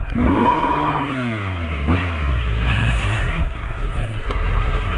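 BMW R 1200 GS Adventure's flat-twin engine revving up sharply for about a second, then falling away in pitch, then running steadily at low revs.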